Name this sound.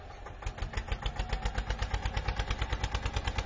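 tractor engine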